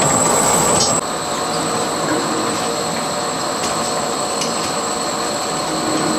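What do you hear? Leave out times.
Paper napkin and towel converting machinery running: a steady mechanical clatter and hum with a thin high whine.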